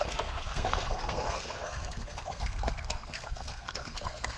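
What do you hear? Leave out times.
Water splashing inside a bamboo cone fish trap (polo) held down in a pond, as a trapped fish thrashes and a hand gropes after it: many quick irregular splashes over a low rumble.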